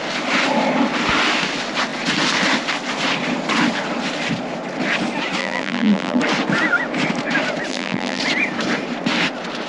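Snow shovels scraping and crunching into deep snow, an uneven run of short scrapes, with a few faint short high chirps in the second half.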